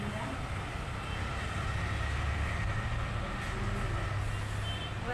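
A low rumble that swells in the middle, with a thin steady tone above it for a second or so, under a woman's faint talking.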